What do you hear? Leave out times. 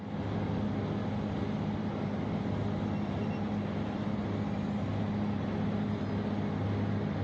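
Wirtgen W 150 CF cold milling machine working: a loud, steady diesel engine drone with a low hum under the grinding of the milling drum cutting asphalt.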